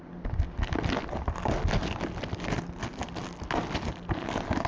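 Clear plastic shrink wrap being torn and crinkled by hand off a box of NFL trading cards: irregular crackles and crumples, the sharpest about two seconds in.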